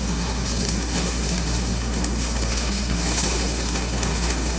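Stick-welding arc crackling and sizzling steadily as a downhill filler pass is run on a steel pipe branch, with a steady low hum underneath.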